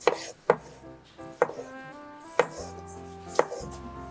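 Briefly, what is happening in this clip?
Chef's knife dicing tomatoes on a wooden cutting board.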